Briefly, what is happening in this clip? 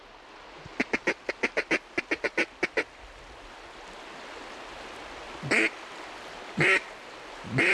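Mallards quacking: quick runs of short, evenly spaced quacks.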